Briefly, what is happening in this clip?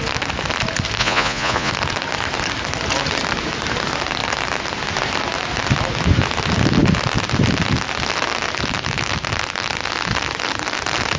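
Rain falling steadily on a flooded street, a dense crackle of drops striking standing water.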